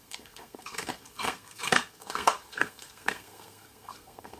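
A dog crunching and chewing a small dry star-shaped dog biscuit: a run of crisp, irregular crunches about two or three a second, growing fainter near the end.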